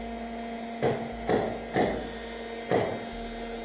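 A heat gun (hot-air gun) running steadily with an even hum, heating the inside of a plastic car bumper to soften it. Four sharp knocks come over it about a second in, then at roughly half-second gaps, and one more near the end.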